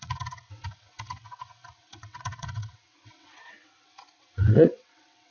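Computer keyboard typing: a quick run of keystrokes for about three seconds, then a pause.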